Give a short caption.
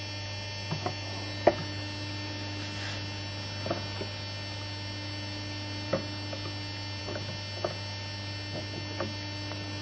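Low steady electrical mains hum over faint room tone, with a few small scattered clicks.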